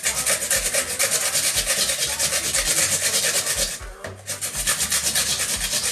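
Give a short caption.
Raw potatoes being grated on a flat stainless-steel hand grater into a plastic bowl.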